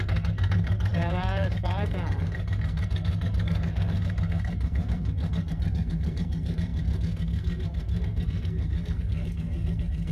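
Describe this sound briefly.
Classic car engines running at a slow crawl, a steady deep rumble.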